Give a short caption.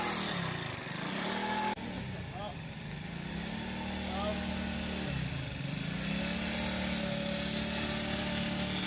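A small moped scooter engine running as it is ridden, its pitch rising and falling several times as the throttle is opened and closed, with voices in the background.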